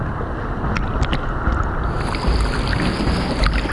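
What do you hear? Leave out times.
Muffled underwater rush and churn of pool water as a swimmer flutter-kicks with swim fins, heard through a submerged camera.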